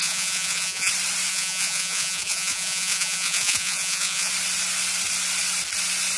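Steady static hiss with faint crackles and clicks, over a low hum that drops out and comes back several times, like an old-film or worn-tape noise effect.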